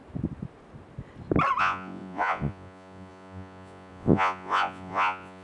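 Peruvian Hairless Dog barking: two quick bursts of three sharp barks, separated by a pause of about two seconds.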